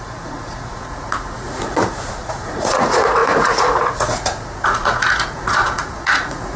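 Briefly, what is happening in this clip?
Small cardboard wargame counters clicking and rustling as they are handled and set down on the mounted map board.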